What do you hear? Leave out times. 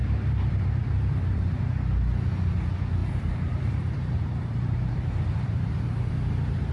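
A steady low engine rumble that holds unchanged throughout.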